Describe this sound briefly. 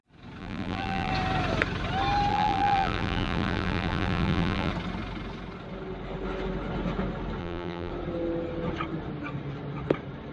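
Hino 500 hook-lift garbage truck's diesel engine running while its hydraulic arm holds the container tipped to unload, with clanks and rattles of metal.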